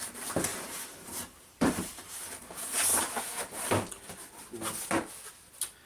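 Cardboard box being opened by hand: a few sharp rips and scrapes of cardboard and tape as the flaps are pulled apart.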